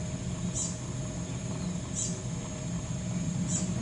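Woodland ambience: a short high chirp repeating about every second and a half over a steady high-pitched hum and a low rumble.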